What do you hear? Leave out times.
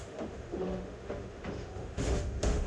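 Jeep Wrangler TJ hood being lowered, closed and pressed down onto newly fitted hood bumpers: a series of scattered knocks and thumps.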